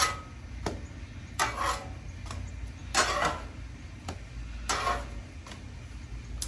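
Metal cooking utensils scraping and tapping on the steel top of a Blackstone propane griddle: a run of short, irregular scrapes and clicks, the longest about three seconds in, over a low steady rumble.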